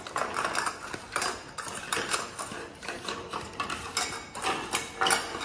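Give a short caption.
Two puppies eating from stainless steel bowls on a wire crate floor.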